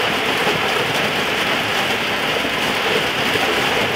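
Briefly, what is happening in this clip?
Steady background hiss, even and unbroken, with no distinct events standing out.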